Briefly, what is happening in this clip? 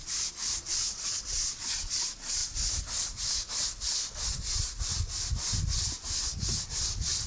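High-pressure water jet from a spray lance hissing against a clinker brick wall as the bricks are washed clean.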